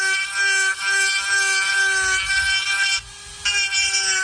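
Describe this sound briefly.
Flex-shaft rotary tool running with a steady whine while its carving burr grinds into a gourd shell.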